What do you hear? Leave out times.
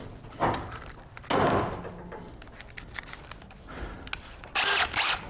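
Hand tools prying and twisting leftover scraps of spot-welded sheet metal off a 1962 Chevrolet pickup's roof drip rail, making a scattered series of metal clicks, snaps and scrapes.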